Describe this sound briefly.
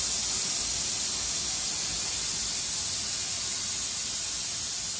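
Air ride suspension airing out.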